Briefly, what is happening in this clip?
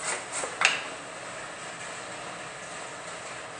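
Metal lid of a Prestige Deluxe pressure cooker being set on the pot and closed.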